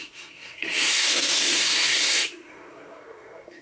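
Vape mod being drawn on: a sharp click, then a steady hiss of air and vapour pulled through the atomizer for about a second and a half, followed by a faint exhale.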